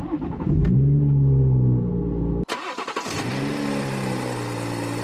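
BMW M140i's 3.0-litre turbocharged straight-six starting at the push of the start button, flaring up in revs and settling into a fast idle. After a break about two and a half seconds in, it is heard again with the revs falling back to a steady idle.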